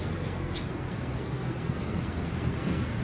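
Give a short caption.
A steady low engine drone under a broad wind-like noise, with a few short splashy clicks as a wet gill net is hauled out of the water by hand.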